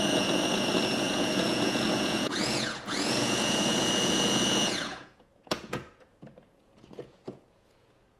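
Cuisinart BFM-1000 baby food maker's chopping blade motor running with a steady high whine as it purees steamed carrots; it drops out briefly about two seconds in, spins back up, and stops just before five seconds in. A few short clicks and knocks follow as the lid is opened and handled.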